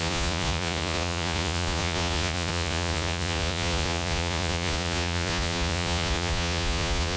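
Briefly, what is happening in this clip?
Steady rain falling: a continuous, even hiss with a low rumble underneath.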